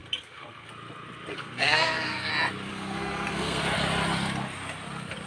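A motorcycle engine running with a steady low note that swells a little over a second or two. Just before it, a man lets out a short loud cry.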